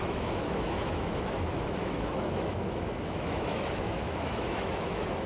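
Steady running noise of a subway car in motion, heard from inside the car.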